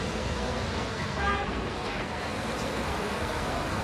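Street ambience: steady traffic noise from cars on a city road, with faint voices about one and a half seconds in.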